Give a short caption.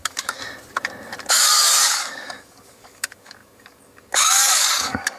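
Cordless screwdriver motor spinning a large twist drill bit clamped in a keyless chuck, in about six short bursts.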